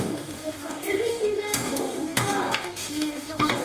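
Dishes and utensils clattering on a table, with several sharp knocks and clinks, over children's voices chattering.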